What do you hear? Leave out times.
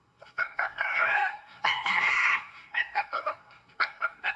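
Monkey screaming and calling in a run of short, high, wavering cries.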